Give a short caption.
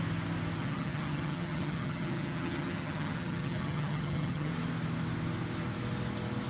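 CLAAS Jaguar self-propelled forage harvester running under load, its engine and chopping and blowing gear making a continuous sound with several steady tones as it chops grass and blows it from the spout.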